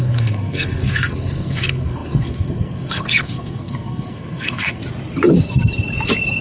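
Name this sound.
fish splashing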